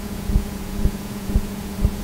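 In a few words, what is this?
hum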